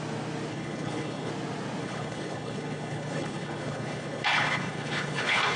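Steady low hum, then a sharp knock about four seconds in, a short rattling scrape and another knock near the end: a red elm hunting bow being set down on a ceramic tile floor.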